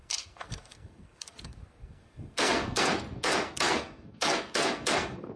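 A few sharp metallic clicks as the FN FAL is loaded. Then, about two and a half seconds in, the 7.62 mm rifle fires a rapid string of about eight shots, roughly three a second, each crack ringing out briefly.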